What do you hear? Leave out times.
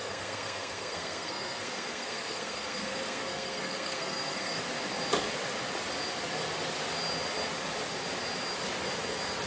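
Bosch BGS21X320 bagless canister vacuum cleaner running steadily with a constant whine as its floor nozzle is pushed across a hard floor.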